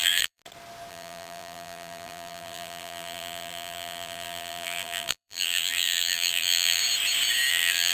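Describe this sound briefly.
Receiver audio from an amplified crystal set turned into an 80-metre direct-conversion receiver by a 3.5 MHz beat frequency oscillator: hissy band noise with indistinct single-sideband amateur voices.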